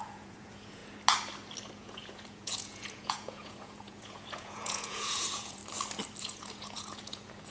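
People quietly slurping and chewing instant ramen noodles, with a few sharp clicks scattered through. A faint steady hum runs underneath.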